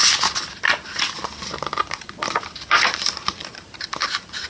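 Paper pages of a hardback book being turned and flipped by hand: papery rustling and fluttering, with sharper page flicks about a second in and about three seconds in.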